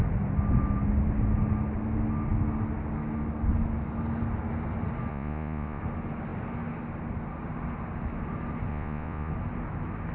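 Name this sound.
backup alarm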